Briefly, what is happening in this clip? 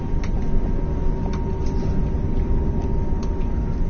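Inside a moving bus: the engine's low rumble and road noise.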